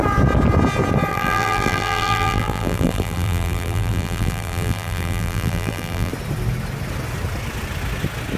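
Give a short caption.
Loud wind and road noise from a moving car, rough and uneven.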